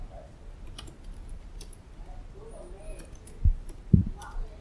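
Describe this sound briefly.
Computer keyboard typing: scattered key clicks at a slow, irregular pace.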